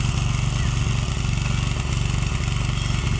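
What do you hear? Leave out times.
Ecomax 12 hp walk-behind power tiller running steadily under load as its rotary tines dig through sod and soil.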